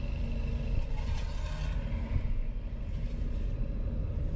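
Low steady rumble of a van's engine and tyres while driving slowly.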